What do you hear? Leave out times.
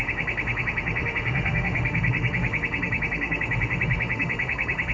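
Uniden R8 radar detector's Ka-band alert.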